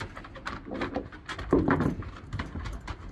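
A basset hound's claws clicking and tapping on wooden porch deck boards as she scurries about, with one louder sharp sound about one and a half seconds in.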